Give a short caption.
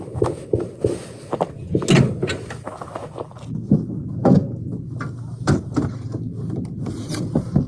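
Packing-up handling noise at the back of a truck camper.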